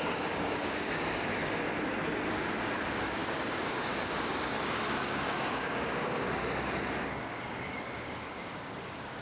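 Street traffic: a steady roar of passing vehicles that eases off fairly quickly about three-quarters of the way through, leaving a quieter background hum.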